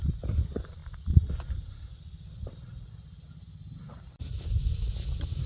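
Irregular footsteps on loose dirt and stones, with wind rumbling on the microphone. About four seconds in, the sound cuts abruptly to a steadier wind rumble.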